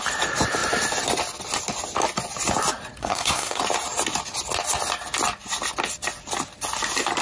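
A sheet of pre-creased origami paper crinkling and crackling in irregular small bursts as hands twist and pinch it along its folded grid lines.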